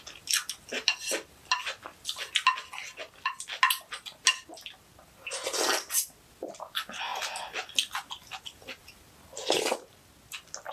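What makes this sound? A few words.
eating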